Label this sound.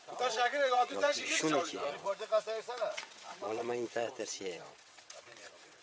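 speech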